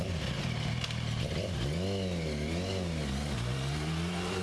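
Yamaha YZF-R1 sport bike's inline-four engine running low at first, then revving up and down several times as the bike rides off, with a sharp climb in revs near the end.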